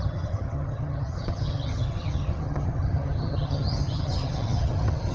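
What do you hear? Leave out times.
Small birds chirping in the background in short high calls.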